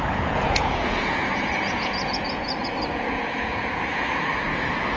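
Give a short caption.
Road traffic crossing the bridge.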